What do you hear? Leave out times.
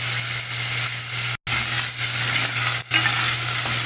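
Pork strips sizzling in hot cooking oil in a pot, being browned, while a wooden spatula stirs and scrapes them around the pan with frequent short scrapes and knocks.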